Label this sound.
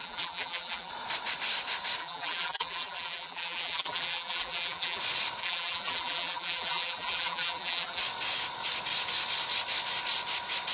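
airbrush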